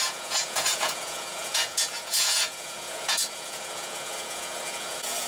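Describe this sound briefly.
MIG welder tacking and welding a steel box-section bracket: several short runs of steady arc sizzle. Between the welds come irregular bursts of scraping and knocking as the work is handled.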